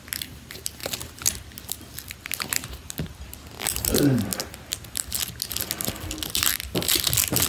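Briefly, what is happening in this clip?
Toy packaging being torn open and crinkled by hand.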